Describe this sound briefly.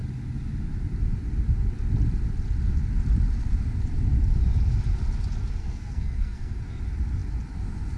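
Wind buffeting the microphone: a loud low rumble that swells and eases in gusts.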